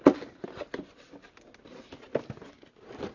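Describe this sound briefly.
Cardboard box and clear plastic packaging tray being handled and opened: irregular crinkling, scraping and light knocks, with a few sharper taps.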